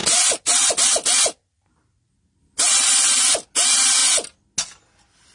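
Air ratchet running in several short bursts, each a loud hiss with a steady whine, as it spins a torque converter bolt out through the flex plate. The bursts come in two groups: four quick ones, a pause of about a second, then two longer ones.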